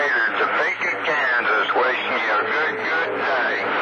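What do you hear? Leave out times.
Voices heard over a CB radio receiving channel 28 skip: distant stations talking through the set's speaker, thin and hard to make out.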